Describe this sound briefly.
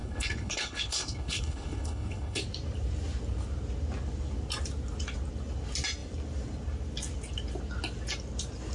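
Forks and knives clinking and scraping on ceramic plates, in scattered sharp clicks, over a steady low hum.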